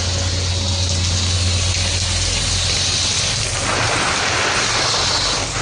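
Garden hose running, a steady hiss of spraying water, growing louder and rougher from about three and a half seconds in.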